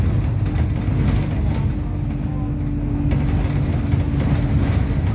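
Inside an Alexander Dennis Enviro200 single-deck bus under way: the diesel engine and drivetrain drone low and steady with a held whine that fades out near the end, and loose fittings in the cabin rattle now and then.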